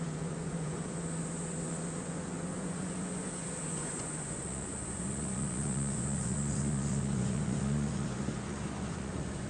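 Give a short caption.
A car's engine and road noise heard from inside the cabin while driving: a steady hum over a hiss of tyre and wind noise.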